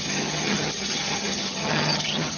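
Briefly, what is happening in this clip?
Gas welding torch flame hissing steadily as it heats and welds a steel seam on a car's rocker panel, a constant rough hiss.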